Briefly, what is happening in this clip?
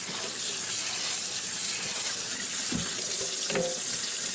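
Pull-out kitchen sink sprayer running, spraying water over kale leaves in a colander in a stainless steel sink. A few short knocks come as the leaves are handled.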